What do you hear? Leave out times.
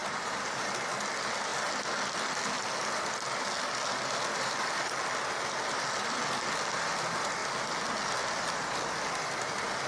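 OO-gauge model train, a small tank locomotive hauling twelve coaches, running steadily round the layout: the even clatter of the wheels on the track as the coaches pass close by. It pulls the load cleanly round without struggling.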